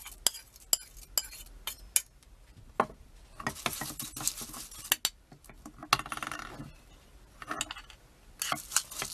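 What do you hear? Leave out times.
Wet sunflower seeds tipped into an aluminium saucepan and stirred with a metal spoon: scattered clicks and clinks of the spoon on the pan, with a few short bouts of rattling seeds, separated by brief pauses.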